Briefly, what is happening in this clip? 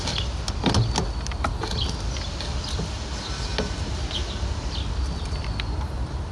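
Screwdriver tightening the worm-drive hose clamp on a car's rubber air-intake hose: scattered small clicks and scrapes.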